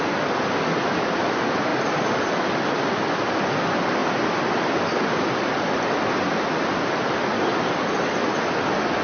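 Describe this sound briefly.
River water rushing steadily over rocks, an even, unbroken noise.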